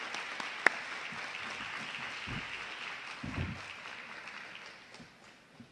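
Audience applauding, fading away over the last second or two. A single sharp click about half a second in, and a couple of dull low thumps around the middle.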